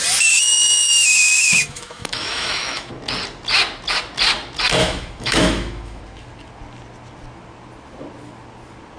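Handheld power drill with a twist bit running in a steady whine for about a second and a half, then a shorter, higher-pitched run. A series of clicks and knocks follows, ending in a low thump about halfway through.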